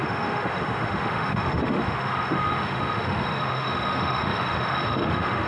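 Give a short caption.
Heavy Union Pacific manifest freight train climbing slowly up a steep grade: a steady rumble of rolling cars and working diesel locomotives.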